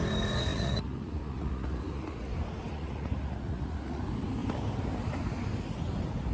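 Outdoor city street noise: a steady low rumble of road traffic, with the sound changing abruptly about a second in.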